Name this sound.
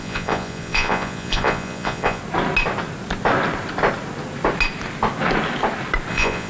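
hammer and chisel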